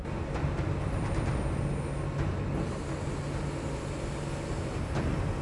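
An engine running steadily with a low hum, as of machinery working.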